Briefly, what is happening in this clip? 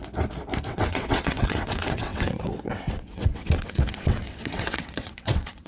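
Packing tape and plastic wrap being torn and pulled off a cardboard box, with crinkling and ripping in irregular bursts and short pauses.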